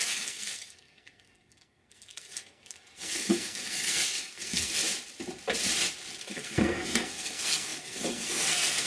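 Plastic packing bag crinkling and rustling as it is pulled off a welder. It pauses briefly about a second in, then resumes, with a couple of low knocks in the second half.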